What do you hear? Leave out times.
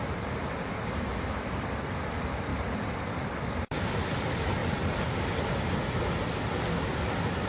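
Waterfall on a mountain river pouring into a pool, a steady rush of falling and churning white water.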